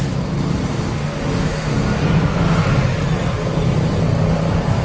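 Street traffic: motor vehicle engines running, a steady low drone with a vehicle passing and swelling louder about one and a half to two and a half seconds in.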